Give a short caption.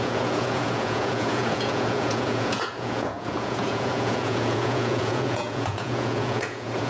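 Round aluminum pizza pans clanking against one another and the stainless steel worktable as they are pulled from stacks and set down, about a dozen or more sharp knocks at irregular intervals. A steady low hum runs underneath.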